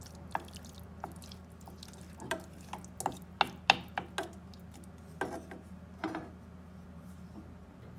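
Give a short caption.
A wooden spoon stirring a thick mixture in a stainless steel saucepan, knocking and scraping against the pot in irregular clicks.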